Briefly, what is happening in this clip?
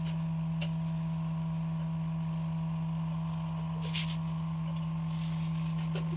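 Light knocks, clicks and scrapes of a CPVC pipe and fitting being handled and pressed into a chase in a brick wall.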